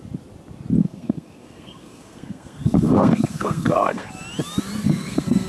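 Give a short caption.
Gusty wind buffeting the microphone, over the thin whine of the RC plane's electric motor, which rises and falls in pitch as the throttle changes.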